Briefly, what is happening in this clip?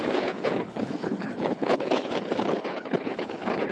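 Indistinct talking from nearby spectators, with wind buffeting the microphone.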